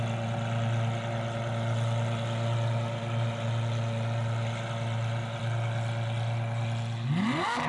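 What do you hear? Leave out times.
Lamborghini Aventador SVJ V12 engine with a Gintani F1 exhaust holding a steady drone.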